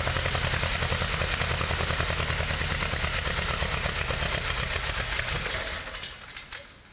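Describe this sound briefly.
Lycoming O-290 four-cylinder air-cooled aircraft engine running on a test stand with its propeller on its first run after overhaul. It runs steadily.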